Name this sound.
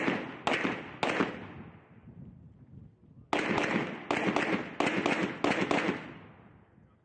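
pistol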